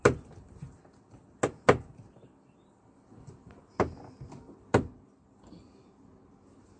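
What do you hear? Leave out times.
Irregular clicks and knocks of a hand screwdriver and Torx bit working at a screw in a car's plastic door trim.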